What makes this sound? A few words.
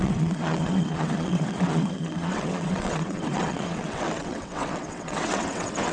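engine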